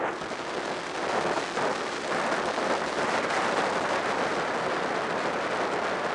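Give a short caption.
Wind rushing over a motorcycle-mounted microphone at road speed, with the motorcycle's engine running underneath.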